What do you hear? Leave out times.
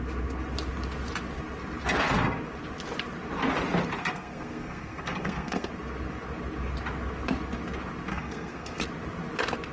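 Clinks, knocks and scrapes of a smoker's wire racks and a metal tray as smoked salmon pieces are lifted off by hand.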